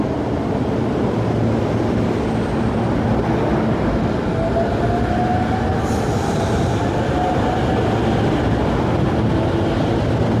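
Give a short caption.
JR E231-500 series electric commuter train pulling out and accelerating past: a rumble of wheels on rail under a whine from its traction motors that rises slowly in pitch as it gathers speed.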